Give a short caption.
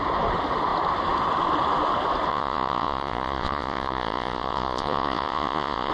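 Small stream flowing steadily over shallow riffles, a constant even sound of running water.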